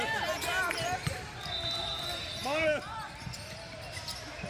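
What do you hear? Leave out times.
Basketball game in a large gym: sneakers squeaking on the hardwood court and the ball bouncing, over a steady background of spectators and players talking and calling out.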